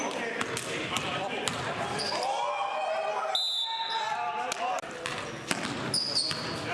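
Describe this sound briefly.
A basketball bouncing repeatedly on a gym court as players dribble in a game, with players' indistinct voices echoing around the large hall.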